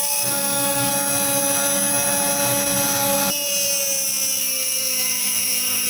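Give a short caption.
Rotary tool with a thin abrasive cut-off disc cutting grooves into a steel hammer head. It makes a high whine over a grinding hiss, and the pitch sags slowly as the disc bites into the metal. The sound jumps abruptly several times.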